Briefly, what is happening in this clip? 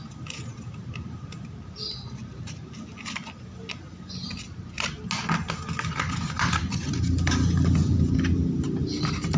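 Printed paper model parts being handled, glued and pressed together by hand: scattered rustles, scrapes and small taps.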